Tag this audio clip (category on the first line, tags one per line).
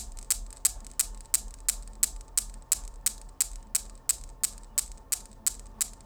Sound effects > Objects / House appliances
away
Blue-brand
Blue-Snowball
clack
clock
continuous
fade
foley
newtons-cradle
tick
toy